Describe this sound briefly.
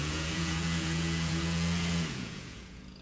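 Chainsaw running at high speed.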